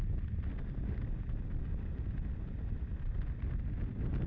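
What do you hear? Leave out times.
Heavy, steady wind buffeting on the microphone of a camera riding on a Suzuki V-Strom motorcycle at track speed, a dense low rumble that covers the bike's engine.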